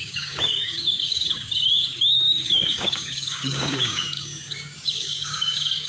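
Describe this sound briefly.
Oriental magpie-robins singing: a continuous run of quick, varied chirps and whistles.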